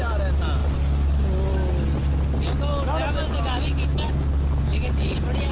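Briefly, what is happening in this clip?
A motorboat's engine runs with a loud, steady low drone, while passengers' voices rise and fall over it.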